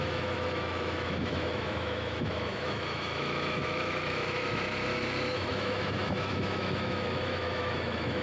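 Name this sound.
motorcycle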